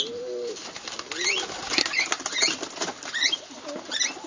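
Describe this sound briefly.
Domestic pigeons cooing over and over, low rolling coos following one another with hardly a break, with short high chirps scattered among them.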